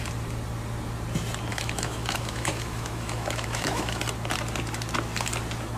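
Clear plastic fish bags crinkling as they are handled and lifted out of a styrofoam shipping box, a run of quick crackles from about one and a half seconds in until near the end, over a steady low hum.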